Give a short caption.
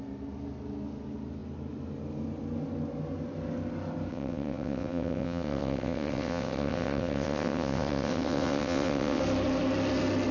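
High-performance powerboat engines running as boats pass at speed, with the rush of the hulls through the water.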